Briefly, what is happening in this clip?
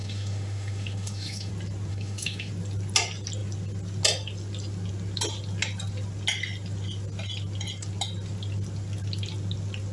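Ground melon seeds (egusi) frying in palm oil in a stainless steel pot, with scattered crackles and pops, while a metal spoon scrapes and knocks against the pot.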